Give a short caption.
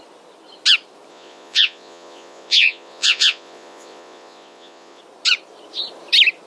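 House sparrow chirping.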